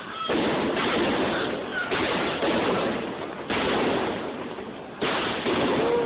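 Fireworks bangs going off at a Fallas bonfire, about five loud blasts spaced roughly a second and a half apart, each ringing on for about a second.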